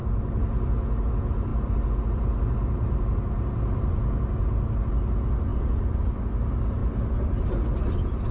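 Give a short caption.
Semi truck's diesel engine running steadily with road noise as the truck drives, with a few short clicks and rattles.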